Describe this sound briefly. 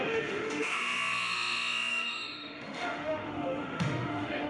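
Basketball game in a gym hall: a ball bouncing on the hardwood and voices of players and spectators.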